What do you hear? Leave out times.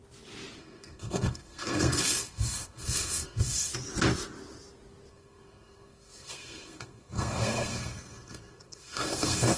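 A steel ruler and a sheet of paper sliding and rubbing on a tabletop, with pencil strokes along the ruler's edge, in short scratchy spells with pauses between.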